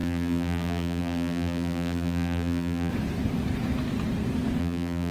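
Rubber hose extrusion line machinery running: a steady machine hum with a constant low tone over an even hiss of factory noise.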